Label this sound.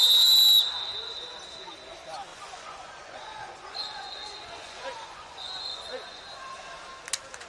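whistle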